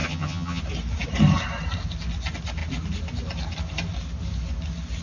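Shaving brush swirling on shaving soap to build lather: a faint, rapid scrubbing, with one brief louder sound about one and a half seconds in.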